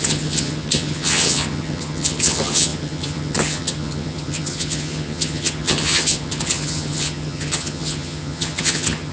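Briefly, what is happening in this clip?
Bare feet stepping softly on a parquet floor in a slow walk, with the light swish of denim jeans rubbing at each step. The steps come as irregular soft pats and scuffs.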